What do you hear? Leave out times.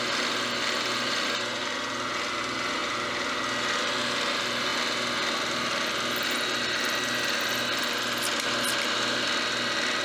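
Milling machine cutting a V-groove across a metal jaw block.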